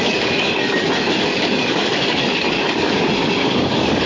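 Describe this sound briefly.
Loaded coal train's hopper cars rolling past at speed: a steady, loud rush of steel wheels on the rails with continuous clatter from the trucks.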